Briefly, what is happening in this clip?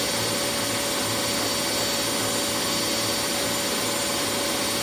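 Whirlpool AWS 71200 front-loading washing machine in its final spin, rated at 1200 rpm: a steady motor whine over a low drum hum.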